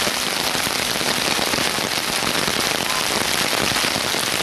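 Steady rain falling, a dense even patter with no let-up.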